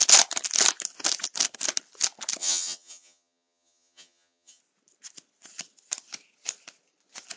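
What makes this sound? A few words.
card pack wrapper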